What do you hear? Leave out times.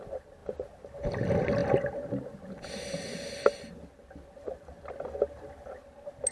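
Ambient sound-art soundtrack.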